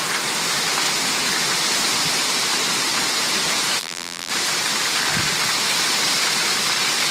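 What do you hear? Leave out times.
Steady rain falling in a thunderstorm, an even hiss.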